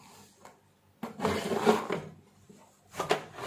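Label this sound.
handling noise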